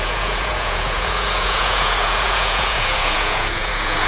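de Havilland Canada DHC-6 Twin Otter's PT6A turboprop engines running as it comes in low, a steady propeller noise with a thin high turbine whine. It grows louder near the end as the plane touches down on its skis in the snow.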